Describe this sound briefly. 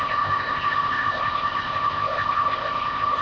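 Electric gearmotor driving a belt conveyor, whining steadily at a high pitch.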